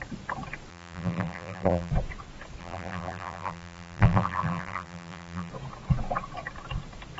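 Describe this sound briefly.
Kayak being paddled: irregular splashes and drips as the paddle blades dip into the water.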